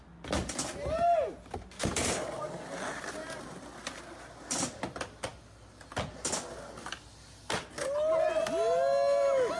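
Skateboard knocking and clacking on a backyard ramp, a few sharp knocks spread out, with people whooping and shouting without words; a long shout near the end.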